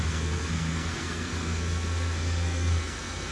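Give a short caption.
Ford F-150 pickup's engine idling moments after being started, running loud and a little uneven.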